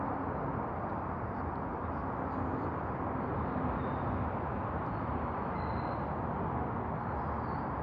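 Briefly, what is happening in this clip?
Steady outdoor background rumble.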